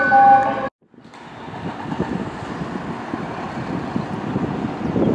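A fire engine's horn sounds as a steady chord of tones and cuts off abruptly about a second in. Then comes a noisy low rumble of wind on the microphone, with vehicle noise growing louder toward the end.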